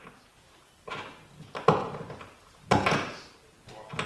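Papers and notes being handled at a wooden lectern, picked up by the speaker's microphone: four separate sharp rustling knocks, about a second apart.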